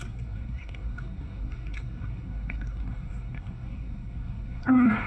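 Person chewing jelly beans: faint, scattered soft clicks and smacks of the mouth. Near the end comes a short loud burst of voice.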